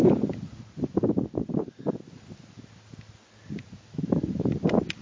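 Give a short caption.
Gusty wind buffeting the camera microphone in uneven rumbling bursts, with a few sharp clicks.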